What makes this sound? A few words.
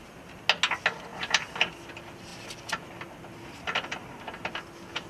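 impact wrench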